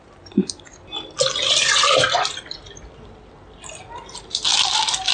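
Milk pouring from a plastic pouch into a steel pot, splashing in two stretches, with a short click about half a second in.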